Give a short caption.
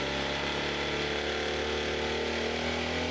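BMW 700 RS's air-cooled flat-twin engine pulling hard uphill, heard from inside the cockpit.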